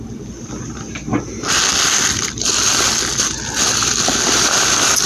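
Bubble wrap and shiny plastic wrapping crinkling and rustling as they are handled, starting about one and a half seconds in after a few faint clicks.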